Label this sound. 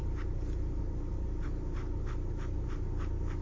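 pen on paper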